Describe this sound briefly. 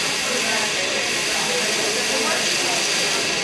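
Countertop blender running steadily: a motor hum with several even tones over a hiss.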